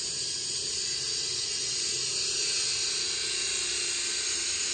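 Steady mechanical drone with a hum and a high hiss, unbroken and even.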